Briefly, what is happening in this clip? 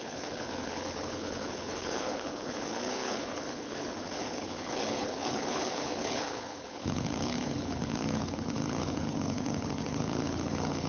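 CISON FG-VT9 9cc V-twin model petrol engine running steadily.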